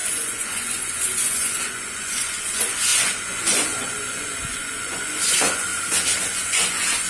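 Steady kitchen hiss, with a few soft taps and rustles of garlic cloves being handled on a plate.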